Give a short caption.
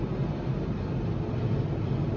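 FOREL 2200A6 vertical glass washing machine running with a loud, steady mechanical drone.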